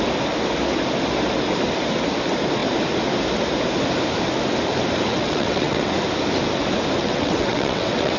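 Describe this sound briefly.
A river running steadily, making a constant rushing sound.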